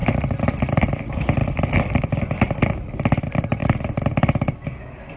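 Shopping cart rolling and rattling over a store floor: a loud, rapid clatter that dies down about five seconds in.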